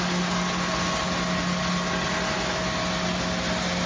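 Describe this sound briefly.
Woodworking machinery running.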